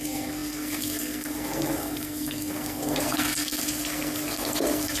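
Batter-coated chicken drumsticks sizzling and crackling in hot oil as they go into the pan, the frying growing busier after a second or so. A single sharp knock near the end, over a steady low hum.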